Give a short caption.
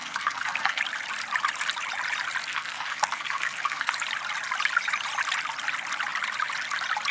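A gentle stream trickling steadily, a constant even wash of running water with fine splashing.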